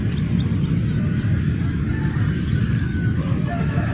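Outdoor ambience: a steady low rumble of wind on the microphone with a faint high hiss, and a few faint short bird calls.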